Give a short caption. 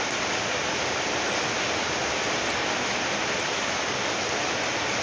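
Steady rain, with scattered small crackles and pops of a wood fire burning in a fireplace.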